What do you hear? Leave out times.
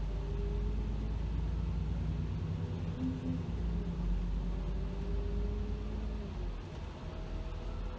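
Alexander Dennis Enviro 400 double-decker bus heard from inside the lower saloon while under way: a deep engine rumble with whining drivetrain tones that climb slowly as the bus picks up speed and drop back at gear changes.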